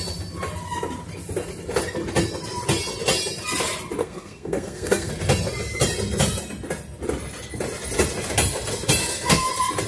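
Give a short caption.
Loaded freight tank cars rolling slowly past: steel wheels clicking and clanking over the rail joints, with short, thin wheel squeals now and then.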